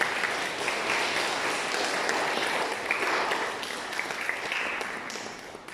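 Congregation applauding: many hands clapping at once, starting suddenly and dying away over the last second or two.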